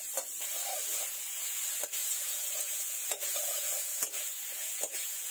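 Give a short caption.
Pork pieces sizzling in their own rendered fat in a blackened kadai, with a steady hiss.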